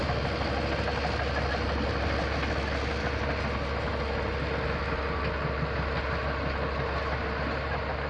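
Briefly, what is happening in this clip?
Komatsu PC150LC-6K excavator's four-cylinder diesel engine running steadily.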